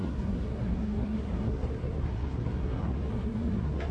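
Steady low drone of a ferry's engines, with an even hum, and a single sharp click near the end.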